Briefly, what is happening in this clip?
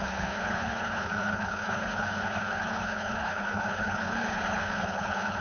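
Blade 350 QX3 quadcopter's brushless motors and propellers buzzing steadily in flight, heard from the camera mounted on the drone, over a steady hiss.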